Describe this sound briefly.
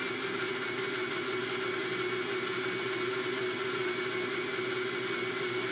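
Personal bullet-style blender running steadily as it purées chimichurri sauce.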